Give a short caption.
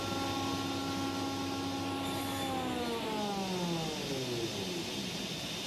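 Spindle shaper running with its glue joint cutterhead spinning.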